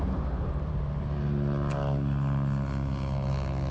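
A motor vehicle's engine passing on the road close by, its pitch dropping as it goes past about two seconds in. There is a short sharp click at about the same moment.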